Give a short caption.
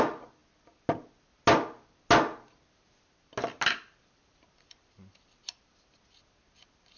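Hammer tapping a part into an AR-15 lower receiver.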